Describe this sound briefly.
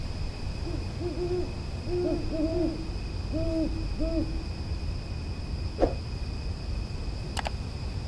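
Owl hooting.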